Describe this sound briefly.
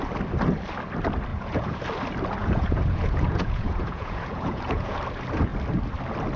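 Wind buffeting the microphone and water rushing and splashing along the hull of a motorized kayak under way, in uneven gusts.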